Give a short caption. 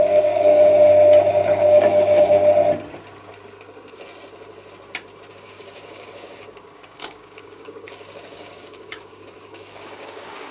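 Bosch WFM4030 front-loading washing machine tumbling wet laundry in a rinse.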